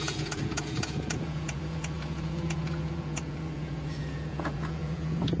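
An engine idling steadily, with a handful of sharp metallic clicks and taps from a socket wrench working on the injection-pump fittings.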